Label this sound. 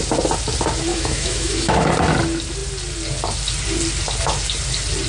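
cutting board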